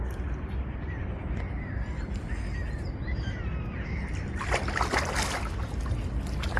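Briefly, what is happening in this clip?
Hooked small carp thrashing at the water's surface during the fight.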